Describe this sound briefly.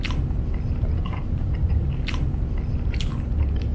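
Close-up mouth sounds of a person biting into and chewing a soft-shell beef taco: irregular wet clicks and smacks throughout.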